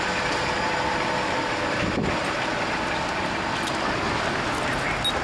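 Street ambience with the steady noise of road traffic, and a single sharp thump about two seconds in.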